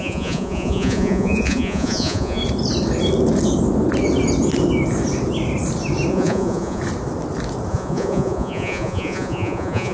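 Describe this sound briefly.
Footsteps on a gravelly dirt trail with a low, uneven rustle of movement, while birds chirp in short, repeated notes.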